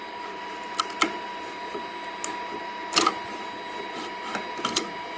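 A metal spatula prying a PLA print off a BuildTak-covered printer bed, giving a few sharp clicks and taps as the blade works under the part, the loudest about three seconds in. Under it runs the 3D printer's steady whirr with a faint constant whine, the machine still switched on.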